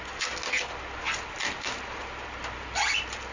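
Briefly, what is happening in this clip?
Blue plastic protective film being peeled and crinkled off a stainless steel gas stove body.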